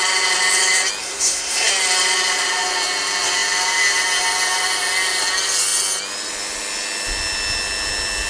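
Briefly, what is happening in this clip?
Handheld rotary tool with a small cut-off disc running at high speed, cutting into a white plastic crimp-connector housing.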